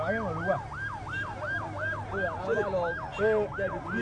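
Fire engine siren sounding in a fast yelp, its pitch sweeping down and back up between three and four times a second.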